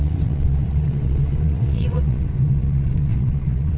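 Steady low rumble of a car's engine and tyres on the road, heard inside the moving car, with a short vocal sound about two seconds in.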